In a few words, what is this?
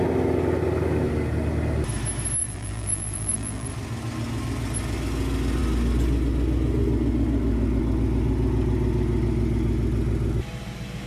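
car engine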